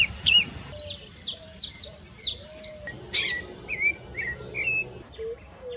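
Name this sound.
southern lapwing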